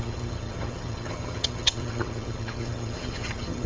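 Steady electrical mains hum with a low rumble beneath it, and two faint clicks a little before the middle.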